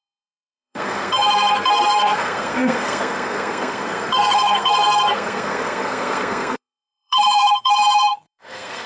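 Telephone ringing in a double-ring pattern: two short rings in quick succession, repeated about every three seconds, starting about half a second in.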